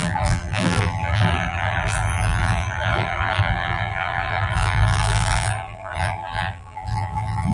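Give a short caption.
JCB 3DX backhoe loader's diesel engine running and revving up and down under load as the backhoe digs soil, with frequent knocks and clatter from the bucket, arm and stones.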